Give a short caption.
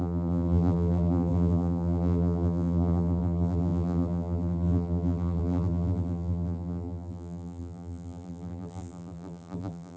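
Steady low rumble of tyre and road noise heard inside the cabin of a Mazda Biante minivan as it drives over a rough road surface.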